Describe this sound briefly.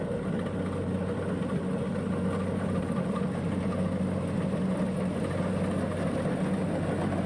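Kubota DC-70 rice combine harvester running steadily under load while harvesting rice, a constant engine drone.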